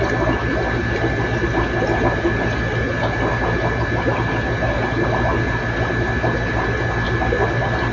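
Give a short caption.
Aquarium filter running: a steady trickle of moving water with a constant low hum and a faint high whine.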